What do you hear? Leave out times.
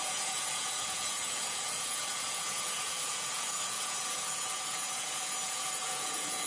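Horizontal band sawmill blade cutting lengthwise through a large squared log: a steady hiss of the blade in the wood over a constant whine.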